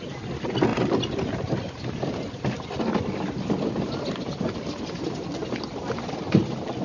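Busy background of a crowd of visitors walking past, with scattered footsteps and faint voices, and one sharp knock near the end.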